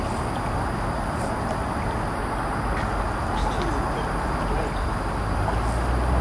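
Steady night-time outdoor ambience: an even rushing noise with a low rumble that grows a little stronger near the end, and a few faint clicks.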